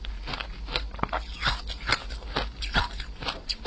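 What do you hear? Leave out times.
Frozen blocks of shaved ice being bitten and chewed close up: a dense run of irregular, crackly crunches, with a few louder bites now and then.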